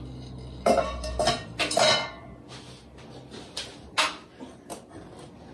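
Glaze-fired ceramic bowls clinking and knocking as they are lifted out of the kiln and handled: a run of sharp clinks, the loudest about one and a half seconds in with a brief ring, then a few lighter taps.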